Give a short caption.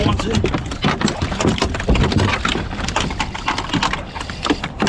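Spinning reel clicking and ticking rapidly and irregularly as line is wound in against a hooked fish, with water splashing against the kayak.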